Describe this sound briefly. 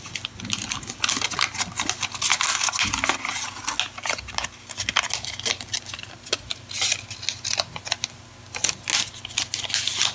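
A sheet of origami paper being folded and creased by hand on a wooden table: scattered crisp rustles and small taps.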